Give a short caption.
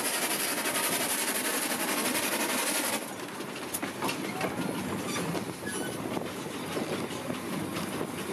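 Steam locomotive No. 2 heard from just behind it on the move.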